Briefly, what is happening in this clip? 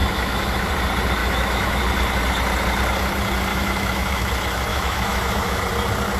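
Diesel engine of a Sterling L9500 tri-axle roll-off truck running steadily as the truck drives, with short sharp air-brake hisses.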